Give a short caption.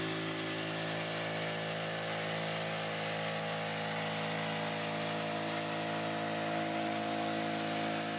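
Small engine on a suction dredge running steadily and driving its water pump, with water rushing through the dredge.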